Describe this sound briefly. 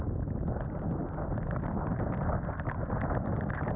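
Storm wind buffeting a sailboat's microphone, with rain and spray pelting the canvas dodger overhead.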